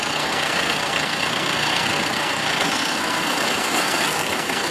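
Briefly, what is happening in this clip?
John Deere 5100E tractor's turbocharged four-cylinder diesel running steadily while the tractor moves and works its front loader.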